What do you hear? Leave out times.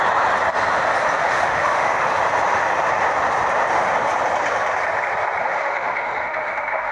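Empty car-carrier freight wagons rolling past on the rails, their wheels running over the track.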